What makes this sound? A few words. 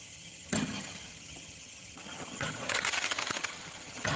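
Roman candle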